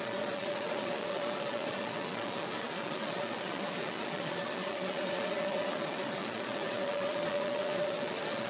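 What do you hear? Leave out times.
Honghua HDLF(90-65)×2-1000 multi-layer extrusion coating and laminating machine running at production: a steady, loud mechanical noise with a constant mid-pitched hum tone.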